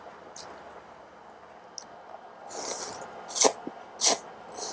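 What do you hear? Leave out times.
Noodles being slurped and eaten close to the microphone.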